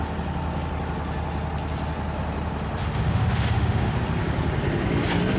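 Engine of a river vehicle ferry running as it pulls in to the landing, getting louder about three seconds in. Near the end, motorbike engines rev up and rise in pitch as the bikes roll off the ferry.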